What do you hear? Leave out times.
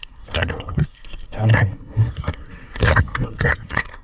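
Underwater sound picked up by a camera below the surface while snorkeling: gurgling water and muffled movement.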